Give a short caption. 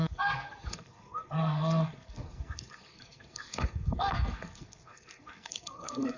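Farmyard poultry calling.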